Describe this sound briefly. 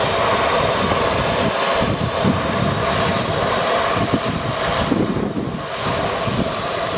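A steady mechanical drone, with two steady tones held through it and wind noise on the microphone.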